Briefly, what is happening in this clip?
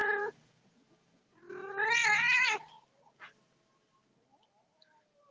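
Domestic cats caterwauling during a mating encounter.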